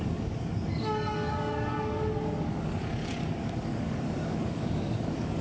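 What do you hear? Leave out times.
Diesel-electric locomotive hauling a passenger train up a mountain grade: the engine rumbles steadily under load with wheels clacking over the rails.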